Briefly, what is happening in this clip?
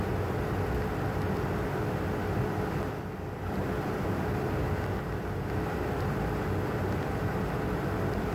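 Jet engines of a Southwest Boeing 737 heard from inside the cabin while the plane taxis: a steady noise with a held whine whose pitch drifts slightly.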